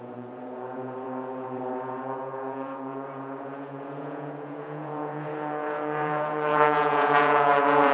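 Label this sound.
aircraft engine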